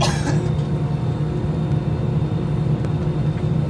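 Airliner cabin noise: a steady engine drone with a low, even hum.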